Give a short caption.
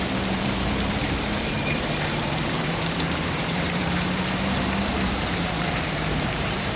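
Steady street traffic noise: a constant hiss of passing vehicles.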